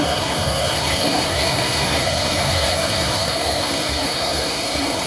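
CNC router spindle running with a steady whir while it carves a relief pattern into a wooden panel.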